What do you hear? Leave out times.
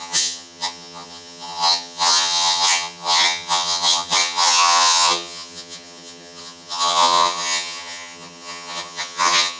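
Scissors cutting through a thin aluminium drink can.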